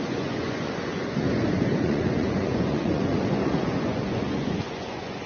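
Steady rushing noise of wind on the microphone mixed with surf, a little louder from about one and a half seconds in until near the end.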